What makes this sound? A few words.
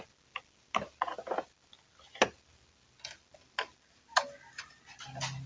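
toy kitchen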